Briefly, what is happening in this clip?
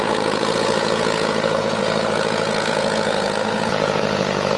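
Mahindra Arjun Novo 605 tractor's diesel engine running steadily under load while pulling a tine cultivator through the soil, its pitch rising and falling slightly.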